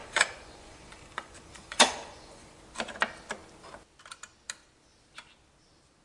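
Sharp metallic clicks and clinks of hand tools and small metal parts being handled at a motorcycle engine, the loudest about two seconds in and a quick run of three about a second later; fainter, sparser clicks follow in the second half.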